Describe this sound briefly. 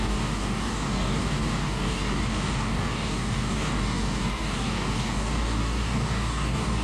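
A John Deere combine's engine and unloading auger run steadily while shelled corn pours into a gravity wagon.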